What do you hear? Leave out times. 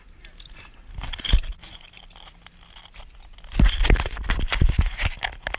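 Handheld camera knocks and rubs, with leaves and twigs crunching and rustling, as people clamber out of a pedal boat onto a brushy bank.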